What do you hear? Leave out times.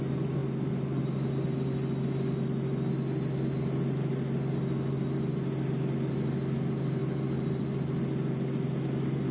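Robinson R44 Raven I helicopter in flight, heard inside the cabin: its six-cylinder Lycoming piston engine and rotors make a loud, steady drone under a steady low hum.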